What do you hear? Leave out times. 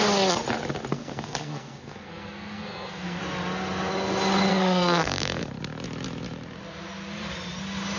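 Rally cars passing one after another at full throttle, each engine revving up and down through the gears and loudest as it goes by, about six passes in all.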